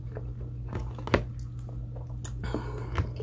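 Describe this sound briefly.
A person chewing a mouthful of food close to the microphone.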